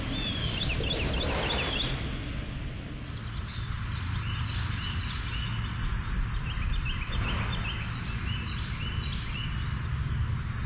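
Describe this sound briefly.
Small birds chirping and trilling on and off in the trees.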